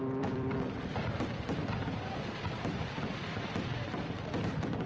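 Aerial firework shells bursting in a dense, continuous barrage, a low rumble overlaid with many rapid pops and crackles.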